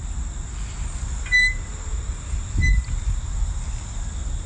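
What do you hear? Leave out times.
Insects chirring steadily in the trees and grass, with a low rumble on the microphone.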